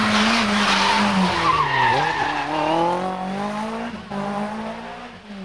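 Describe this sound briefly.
Two-litre rally cars driven flat out on a tarmac stage, engines revving high and dropping again and again as they brake and change gear into the bends, with some tyre squeal.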